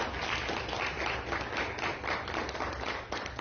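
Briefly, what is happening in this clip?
Audience applauding.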